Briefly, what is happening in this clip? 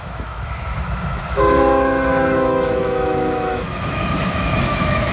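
CSX intermodal freight train: the diesel locomotive's horn gives a brief tap.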